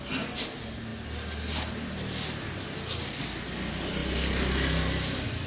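Plastic sheeting crinkling and rustling in short bursts as hands tuck and smooth it down inside a metal box. A low rumble builds underneath and is loudest about four and a half seconds in.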